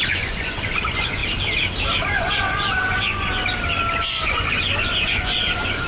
Soundscapes > Nature
Ambient of a village on a spring morning
A simple recording showcases the atmosphere and characteristics of rural areas in the early morning. The sound was recorded around 6:30 in the morning.
airplane, ambient, atmosphere, background, birds, calm, car, countryside, dawn, field-recording, insects, morning, nature, outdoor, outside, recording, rooster, rural, soundscape, spring, village, water